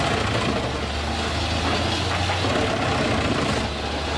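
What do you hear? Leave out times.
Fendt 939 tractor running a tractor-mounted wood chipper.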